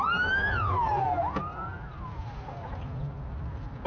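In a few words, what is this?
siren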